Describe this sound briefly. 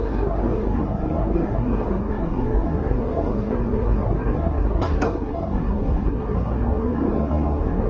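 Scania K310UD double-decker bus's diesel engine heard from inside the cabin.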